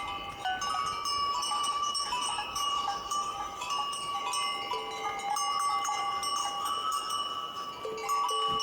Patmos, Liginou, Griechenland - Weide Ziegen 01
Ein Künstlerfreund von mir hat bis 2010 hier ein Freiluftatelier.
Ziegen, Glocken, Furzen.
Patmos, Greece